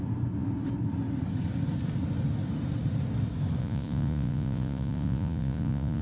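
Wind buffeting the microphone: a steady, uneven low rumble, with a fainter hiss coming in about a second in.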